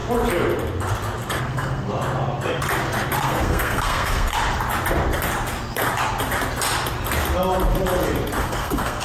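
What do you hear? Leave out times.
Table tennis rallies.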